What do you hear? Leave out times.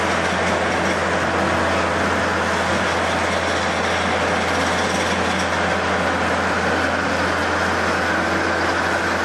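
Art's Way Top-Spread bale spreader running on a loader, its rotor shredding a bale and throwing straw while the loader's engine runs under load: a loud, steady mechanical din with a constant hum.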